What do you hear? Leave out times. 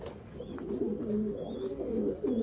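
Domestic pigeons cooing: several low coos overlapping throughout, with a few faint high chirps above them.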